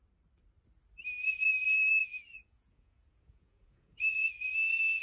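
A dog's breath blowing a small plastic whistle held in its mouth: two long, steady, high-pitched whistle blasts, the first about one and a half seconds in and the second near the end, each lasting about a second and a half.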